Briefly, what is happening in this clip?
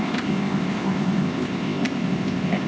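Steady cabin noise inside a Boeing 757-200 taxiing on the ground: the engines running at low taxi thrust with a constant low hum and an even rush of air, with a few faint ticks.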